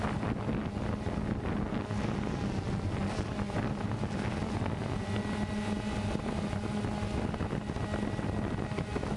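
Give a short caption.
DJI Phantom 2 quadcopter's four electric motors and propellers running with a steady whining hum, picked up by the GoPro mounted on the drone, with wind rushing on the microphone.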